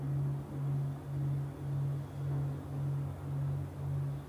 Cloche de l'église de Fruges (Pas-de-Calais)
Le tintement.
France métropolitaine, France, 11 March 2019